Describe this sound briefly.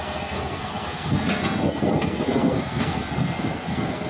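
Large tracked hydraulic excavator's diesel engine running under load as it digs into a dirt face, with sharp metallic clanks and scraping from the bucket.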